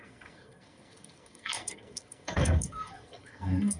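Hands handling a gold-tone metal link bracelet: a light click a little under two seconds in, then a louder knock about two and a half seconds in. A brief murmur of voice comes near the end.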